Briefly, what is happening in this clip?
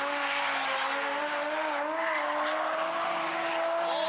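Drift car engine held at high revs with the rear tyres screeching as the car slides sideways around a cone course.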